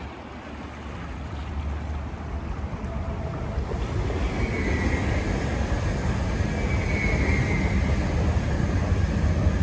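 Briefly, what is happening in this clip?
Electric passenger train running past on the lakeside line.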